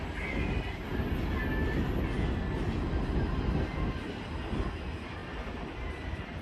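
CSX freight train rolling past, a steady loud rumble of the cars on the rails, with a faint high wheel squeal over the first couple of seconds.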